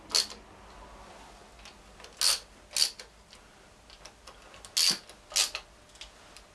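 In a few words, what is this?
ratchet wrench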